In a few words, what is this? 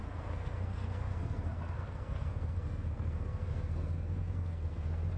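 jeep engine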